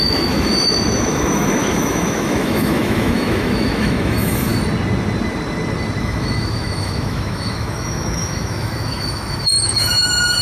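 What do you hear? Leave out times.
Rhaetian Railway electric multiple unit pulling slowly into the platform and rolling past.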